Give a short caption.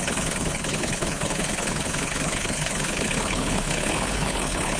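Mitsubishi L300's 2.5-litre diesel engine idling steadily, with a diesel knock, heard close up at the valve cover with the oil filler cap off. This is shown as a blow-by check: the owner says the engine still runs smoothly but some smoke is already showing, though it is still holding up.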